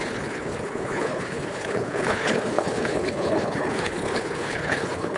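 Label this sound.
skateboard wheels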